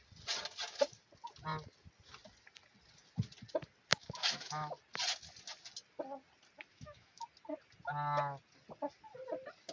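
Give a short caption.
Chickens clucking in a coop: scattered short clucks and calls.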